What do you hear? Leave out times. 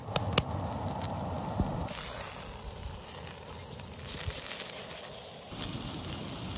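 Steak searing in hot oil in a frying pan on a camp stove: a steady sizzle.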